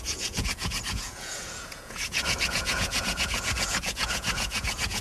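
A wooden friction-fire drill: the spindle is worked rapidly back and forth against a fireboard, giving a fast, even wooden rubbing with a short pause about one and a half seconds in. The friction is grinding out a pile of hot wood dust on the way to a smoking ember.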